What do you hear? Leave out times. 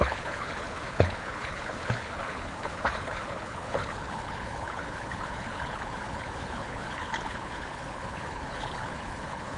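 River water splashing and lapping as a swimmer kicks along pushing a bamboo raft.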